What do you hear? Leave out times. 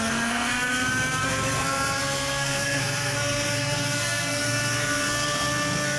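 Radio-controlled model helicopter's small engine and rotor running up.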